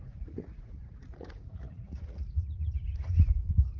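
Chainsaw being pull-started: two hard pulls on the starter cord near the end, over a low wind rumble.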